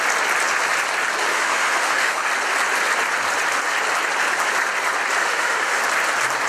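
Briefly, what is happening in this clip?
Large audience applauding steadily without a break.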